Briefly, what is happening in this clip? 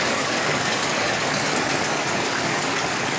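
Heavy rain mixed with hail pouring down, a dense steady rush with a fine rattle of hailstones.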